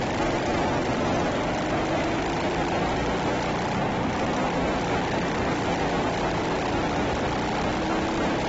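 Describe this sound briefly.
Kart engine running hard at racing speed, its pitch rising and falling with the throttle through the corners, heard from the driver's seat with air rushing over the microphone. Recorded very loud, close to full scale.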